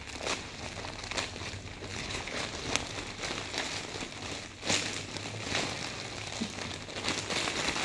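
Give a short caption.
A plastic courier mailer bag crinkling and rustling as it is handled and pulled open by hand, with sharp crackles of the plastic.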